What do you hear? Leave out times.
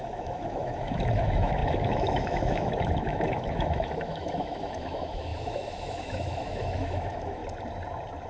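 Scuba regulator breathing heard underwater.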